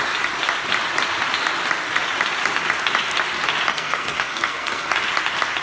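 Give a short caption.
Audience applause breaking out suddenly after a silence.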